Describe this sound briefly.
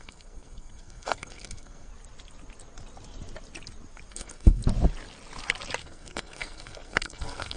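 Hands squelching and splashing through wet mud and shallow water, catching small fish and dropping them into a plastic bucket.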